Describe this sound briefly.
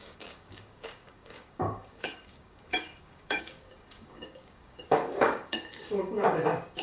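Metal spoon and fork clinking and scraping against a ceramic plate while eating, in scattered short clicks.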